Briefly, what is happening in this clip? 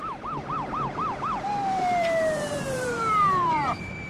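Police car siren.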